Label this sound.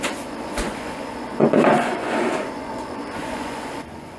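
glass bowl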